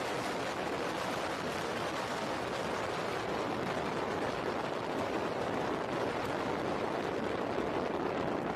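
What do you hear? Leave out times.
Steady rush of wind over the microphone, mixed with tyre noise on a gravel road, from an e-bike ridden at speed.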